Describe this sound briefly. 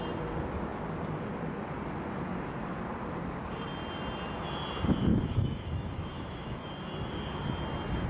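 Outdoor city background noise with a low traffic rumble.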